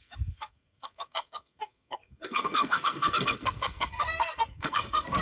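Chickens clucking, starting about two seconds in after a few faint clicks.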